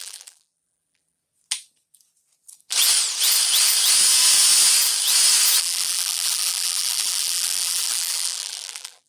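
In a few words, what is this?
rotary hammer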